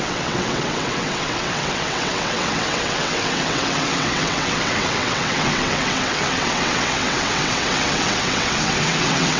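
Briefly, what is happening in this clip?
Heavy rain pouring onto a flooded street, a steady hiss of drops hitting running water.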